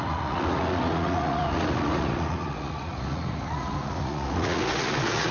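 Tasmanian Devil monster truck's supercharged V8 engine running loud as the truck drives out. About four and a half seconds in it surges much louder as the throttle opens.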